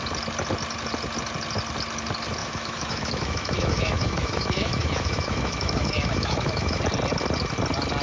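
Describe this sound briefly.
Nissan diesel engine of a Veam truck running, with a steady high-pitched whine from the drive belt.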